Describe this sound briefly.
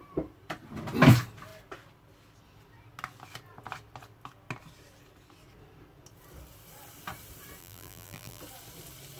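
Butter melting and sizzling in a non-stick frying pan.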